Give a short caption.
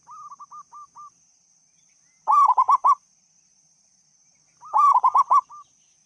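Zebra dove (perkutut) cooing.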